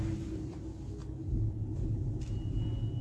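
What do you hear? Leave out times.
Low, steady rumble of a vehicle idling, heard from inside its cabin while stopped at a traffic light, with cross traffic passing outside.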